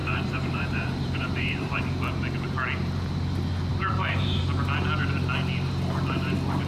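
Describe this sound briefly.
A steady low mechanical hum, like a running engine, throughout.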